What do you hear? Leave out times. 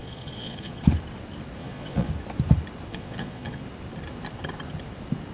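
Vise grip locking pliers working the plastic locking nut of a toilet flush valve against the porcelain tank: scattered light clicks, knocks and small rattles.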